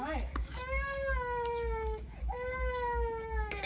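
A cat meowing insistently: two long, drawn-out meows at a steady pitch, each lasting about a second and a half.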